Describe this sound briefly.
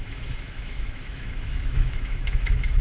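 Bicycle ridden over a rough grassy dirt and gravel path: a steady low rumble from the tyres and wind on the camera, with scattered clicks and rattles from the bike.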